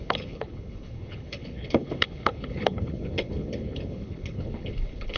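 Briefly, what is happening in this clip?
Scattered sharp knocks and clatter of fish and tackle being handled on the deck of a small fibreglass boat, over a steady low rumble of wind and sea.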